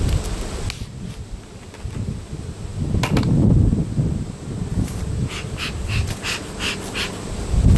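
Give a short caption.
Honey bees buzzing around an open hive. Irregular bumps, scrapes and a run of sharp clicks come from a plastic feed pail being gripped and lifted off the hive cover.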